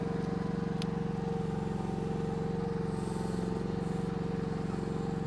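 Kymron YH14 mini excavator's engine running steadily below full throttle, with the hydraulics working as the boom is swung back to centre.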